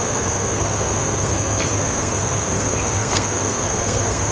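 Steady high-pitched drone of insects calling, with two faint clicks in the middle.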